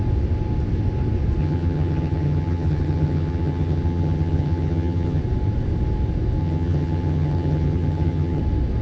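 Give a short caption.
Steady airliner cabin noise: an even rumble of engines and airflow with a thin steady whine running through it.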